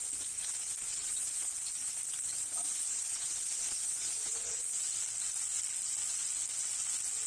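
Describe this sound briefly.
Chopped onion sizzling steadily as it fries in hot oil in a kadai with bay leaves, dried chilli and whole garam masala. A spatula stirs it, with a few sharp taps against the pan.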